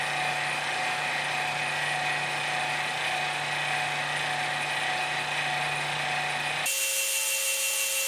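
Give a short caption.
Two-stage vacuum pump running steadily as it pulls a vacuum on the oven chamber.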